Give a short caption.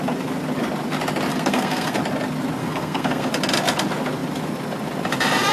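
Heavy diesel engine idling steadily.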